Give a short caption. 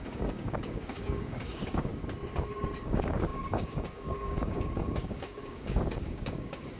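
Passenger train running on the track, heard from a carriage window: a steady rumble with irregular clattering knocks from the wheels and couplings.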